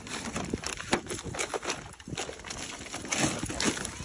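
Irregular rustling and knocking of fabric bags being handled and moved close to the microphone.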